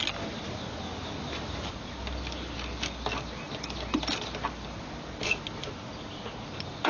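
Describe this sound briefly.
1/4-inch-drive ratchet with an 8 mm socket clicking in short runs as the scooter's intake manifold bolts are tightened. Metal tools clink and knock against the engine parts, with a few sharp knocks.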